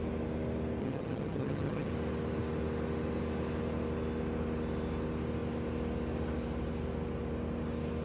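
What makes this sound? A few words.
loader engine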